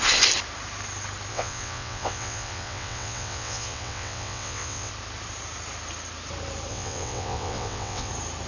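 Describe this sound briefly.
Insects chirping in a slow, regular pulse over a low steady hum.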